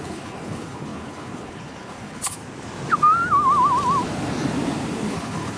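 A person whistling briefly about three seconds in: one short whistle that rises, then wobbles quickly up and down. Under it runs the steady wash of sea surf on a pebble beach, with a sharp click just before the whistle.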